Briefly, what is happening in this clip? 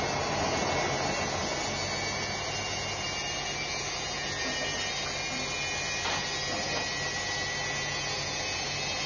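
Front-loading Indesit washing machine running a wash cycle: a steady motor hum as the drum turns the load.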